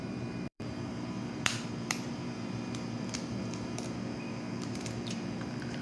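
An egg being cracked: two sharp taps about a second apart, then light scattered ticks of the shell, over a steady hum.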